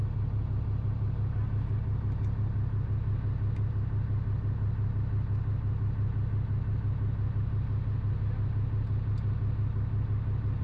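A running engine or motor making a steady, even low hum. A few faint clicks come through it.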